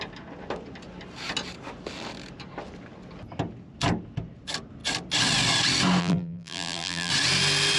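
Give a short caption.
Cordless drill driving screws.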